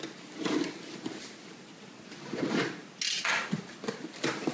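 Cardboard shipping box being cut open with a box cutter and handled: soft scrapes and rustles, with two sharper scraping sounds a little past halfway.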